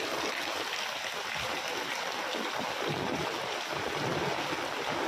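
Heavy rain falling steadily, with water streaming off the tiled roof edges: an even hiss with no pauses.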